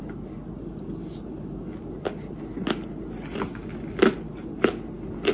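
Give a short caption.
Soft, scattered clicks and small crunches from a spoon scooping powdered edible white clay ('white dirt') and from chewing, over a steady low hum.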